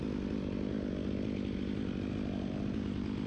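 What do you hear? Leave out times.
A small engine runs at a steady high speed, holding one constant droning pitch.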